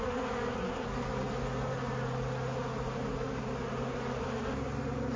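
Honey bees buzzing around their hive in a tree, a steady humming drone.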